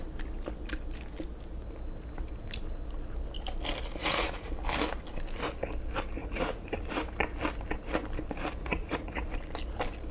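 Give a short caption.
Close-miked eating.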